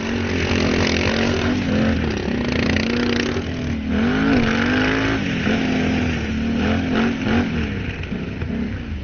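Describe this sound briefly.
Racing quad bike's engine running hard from a camera mounted on the machine. Its pitch rises and falls again and again as the rider opens and shuts the throttle over the dirt course.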